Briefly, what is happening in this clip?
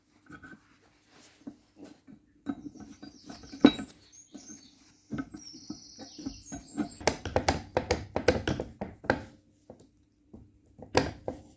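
Rusty cast-iron bench vice being worked by hand.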